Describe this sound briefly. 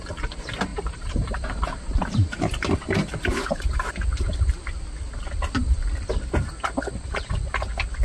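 Scattered knocks and clatter of bamboo poles being handled.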